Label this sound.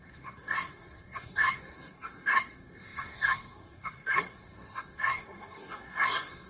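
bird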